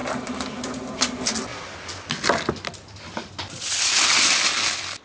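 Dry twigs crackling as they burn in a clay tandoor, with a few sharp pops and snaps. Near the end, baking paper and aluminium foil crinkle as they are handled, for about a second and a half.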